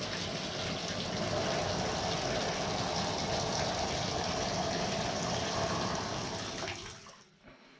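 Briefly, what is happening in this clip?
Water running from a bathtub spout through a Delta single-handle mixing valve into the tub.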